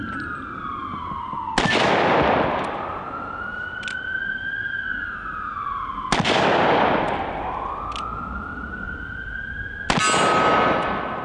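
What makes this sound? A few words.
revolver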